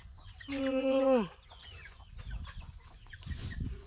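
A man's loud, drawn-out yawn about a second in, held on one pitch and then falling off, over chickens clucking around him.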